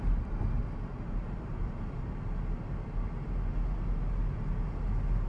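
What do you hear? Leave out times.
Steady road and engine noise inside a 10th-generation Honda Civic's cabin while driving, a low rumble of tyres on pavement.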